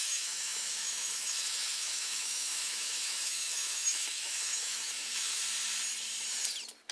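Bosch heat gun running, a steady hiss of blowing air with a faint motor hum, aimed at a ball bearing to warm it for fitting onto a rotor shaft; it is switched off about six and a half seconds in.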